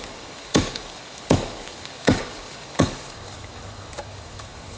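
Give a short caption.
Hatchet chopping into a log.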